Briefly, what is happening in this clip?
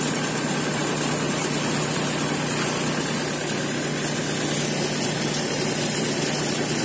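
Threshing machine running steadily while it threshes fenugreek, a constant low drone with a hiss of chaff and seed over it.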